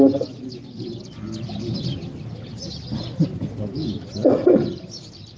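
Birds chirping in the background throughout, under a voice that speaks briefly at the start and again near the end.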